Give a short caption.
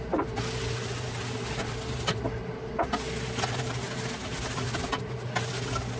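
Metal license plate and a tin can being handled on a wooden workbench.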